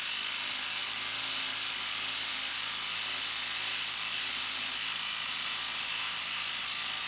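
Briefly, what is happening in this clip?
HART 20V cordless impact driver hammering steadily as it drives a 4-inch, 1/2-inch lag screw into wood.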